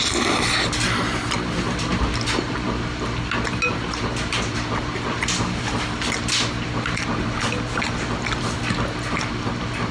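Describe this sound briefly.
Close-up eating sounds: wet chewing and bites of a soft cheese-filled tortilla.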